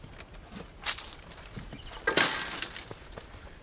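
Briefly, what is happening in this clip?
A bundle of dry branches rustles and crackles as it is carried, with footsteps crunching over dry leaves and rocks.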